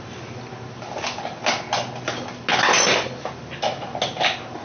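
Irregular metallic clicks and scrapes of a wrench turning the threaded rod of a coil-spring compressor in a 1965 Ford Mustang's front suspension, starting about half a second in, with a longer grating scrape about two and a half seconds in as the loudest.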